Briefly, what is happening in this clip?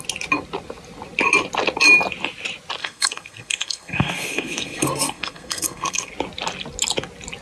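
A person eating udon noodle soup: slurping noodles and chewing, with irregular wet clicks and smacks.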